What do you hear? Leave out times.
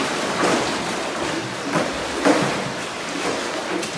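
Lake water sloshing and slapping against the rock walls of a sandstone sea cave and a paddle board.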